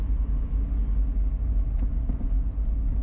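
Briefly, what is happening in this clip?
Car driving along a street, heard from inside the cabin, with a steady low rumble of engine and road.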